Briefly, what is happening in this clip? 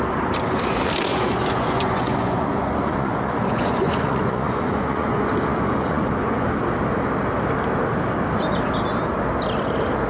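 Steady outdoor background hiss at the waterside, broken by a few sharp clicks.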